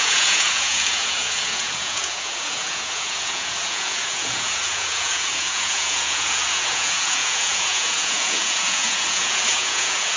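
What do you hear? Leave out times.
N gauge model trains (an E351 and an E233) running on the layout: a steady high-pitched hiss of wheels and motors on the rails.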